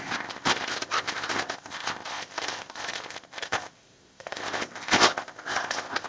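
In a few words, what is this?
plastic bag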